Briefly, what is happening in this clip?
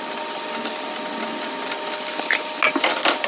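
A metal slotted spoon scraping and clinking against a stainless steel skillet as diced chicken is stirred, in irregular clicks and scrapes, over a faint steady hum.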